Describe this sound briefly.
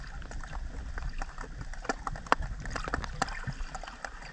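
Underwater sound picked up by a camera beneath the surface.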